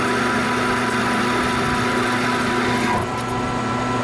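Metal lathe taking a heavy dry cut in 1144 Stressproof steel with a carbide insert, 0.050 in deep at 0.022 in per revolution: a steady machine hum with a cutting hiss over it. About three seconds in the hiss drops away while the lathe keeps running.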